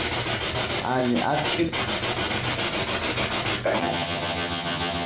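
Steady rasping hiss, with a short burst of voice about a second in and a brief sound near four seconds.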